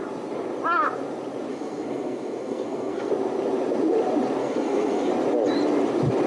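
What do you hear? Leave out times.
A crow cawing in two runs.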